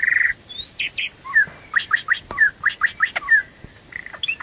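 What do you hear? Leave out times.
White-rumped shama singing: a varied string of loud whistles and chirps, mostly quick sweeping notes.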